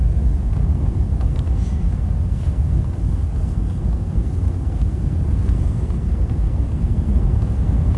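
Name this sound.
car interior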